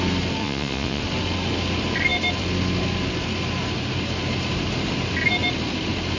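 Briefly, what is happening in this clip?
John Deere 7530 tractor's six-cylinder diesel engine running steadily under load while pulling a plough, heard from inside the cab.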